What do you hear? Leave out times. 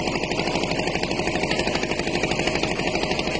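Boat engine running steadily at an even pace, a continuous mechanical beat with a steady hum.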